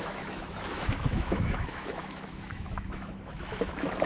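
Wind buffeting the camera microphone and water lapping against the shore rocks, with a faint steady low hum underneath and a few irregular thumps about a second in and near the end.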